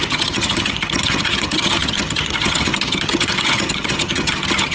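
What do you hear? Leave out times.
Very fast typing on an iKBC CD87 mechanical keyboard with Cherry MX Brown switches (tactile, non-clicky).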